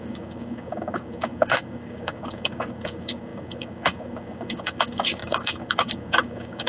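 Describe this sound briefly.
Box cutter blade cutting through a clear plastic blister pack: irregular clicks and crackles of the plastic.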